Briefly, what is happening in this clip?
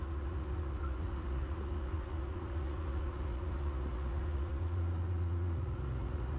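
ATV (quad bike) engine running while riding, with a heavy low rumble.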